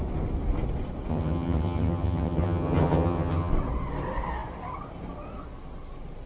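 Road noise and engine rumble of a moving car, with jolts loudest about two and a half to three and a half seconds in and a faint wavering higher tone, like a tire squeal, around three and a half to four and a half seconds in.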